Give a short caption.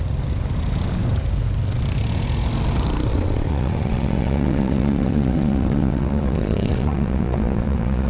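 A continuous stream of motorcycles riding past, engines running in a heavy, steady rumble.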